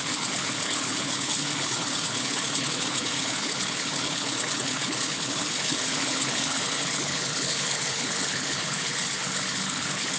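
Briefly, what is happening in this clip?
Evinrude 15 hp two-stroke outboard motor running steadily in a test tank, with water churning around its lower unit.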